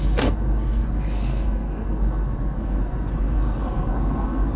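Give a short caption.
Car driving at low speed, heard from inside the cabin: a steady low engine and road rumble with tyre hiss.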